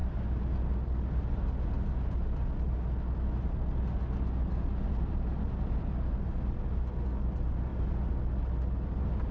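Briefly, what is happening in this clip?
Scania R450 truck's 13-litre straight-six diesel engine running steadily at motorway cruise, heard from inside the cab as a low drone over tyre and road noise.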